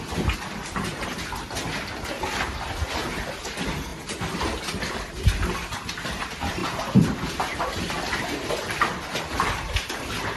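Boots splashing and sloshing through standing water on a mine floor, an uneven run of steps and splashes with occasional knocks.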